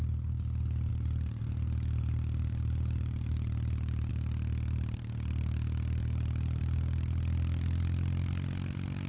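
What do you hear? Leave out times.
Kawasaki W800 Street's air-cooled parallel-twin engine through its stock exhaust, pulling under way with its pitch rising and falling as the throttle and gears change. The sound breaks off abruptly several times at edits.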